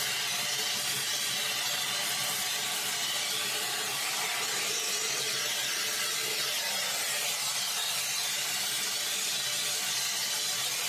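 Vacuum cleaner running steadily, sucking up chipped tile and grout debris around a shower drain.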